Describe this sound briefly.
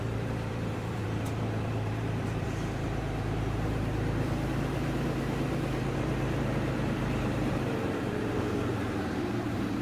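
Narrow-gauge train's coaches rolling slowly past along a station platform.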